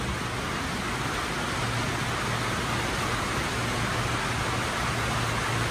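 Steady rain falling, an even hiss, with a low steady hum underneath that grows a little louder about one and a half seconds in.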